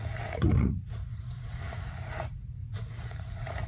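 A Tangle Teezer detangling brush drawn down a section of natural 4c hair: three scratchy brushing strokes, each about a second or so long. A short, louder thump comes about two-thirds of a second in.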